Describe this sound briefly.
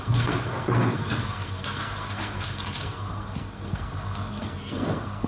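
Cards and game pieces handled on a tabletop.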